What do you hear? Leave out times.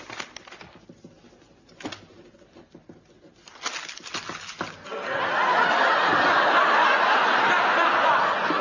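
A few small clicks and rustles.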